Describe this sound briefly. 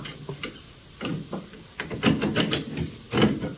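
Metal clinks and knocks of front suspension parts on a Polaris Ranger 400 being handled and fitted back into place.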